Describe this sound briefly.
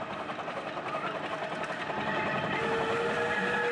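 Narrow-gauge steam locomotive approaching with a passenger train, its running and steam exhaust growing louder.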